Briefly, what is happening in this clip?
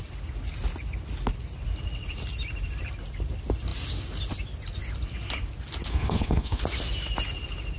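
Riverside outdoor ambience.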